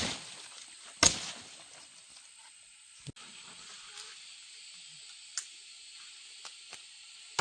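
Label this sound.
knocking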